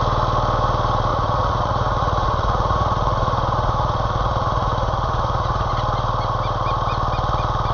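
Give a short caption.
Single-cylinder diesel engine of a Tobata walk-behind micro tractor running steadily under load as it tills the soil.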